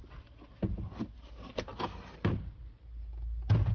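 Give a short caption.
Knocks, thuds and clattering as a car interior is dismantled, trim and loose parts knocking against the bare sheet-metal body, in two bursts with a low steady rumble between them.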